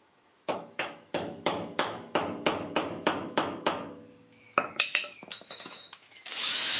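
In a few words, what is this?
cordless drill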